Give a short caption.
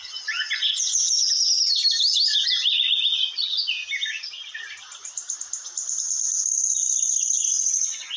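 A chorus of small birds chirping and trilling, their calls overlapping densely and rising and falling in pitch.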